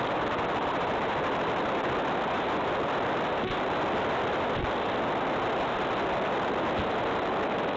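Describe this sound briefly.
Loud steady hiss on the audio of an FPV plane's onboard video link, with no motor tone while it glides with the throttle off.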